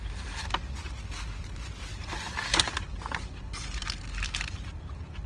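Close-up biting and chewing of a lettuce-wrapped cheeseburger, the crisp lettuce crunching and crackling in short bursts, loudest about two and a half seconds in, over a steady low rumble.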